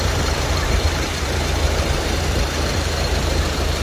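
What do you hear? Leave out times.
Surf breaking and washing up a sandy beach, with slow swells in the noise, over a steady low rumble.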